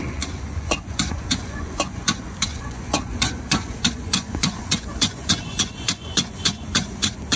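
Metal spatula striking and scraping a large wok as fried rice is stir-fried, a regular clanking of about three strikes a second over a low steady rumble.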